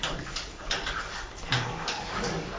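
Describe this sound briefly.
A hand rubbing toothpaste onto a pig's skin: soft, scattered rubbing and scuffing, with a few short low sounds from the pen.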